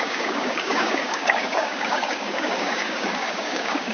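River water running, a steady rush with a few faint small splashes or ticks.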